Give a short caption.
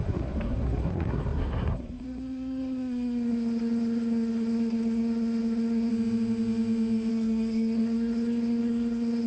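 Multirotor drone's motors and propellers whining steadily, heard from the camera on the drone itself. For the first two-thirds a loud wind rush on the microphone covers it.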